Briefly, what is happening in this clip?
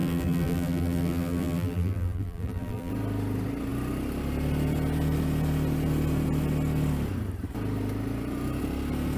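CFMoto CForce ATV's single-cylinder engine under load pushing a snow plow blade.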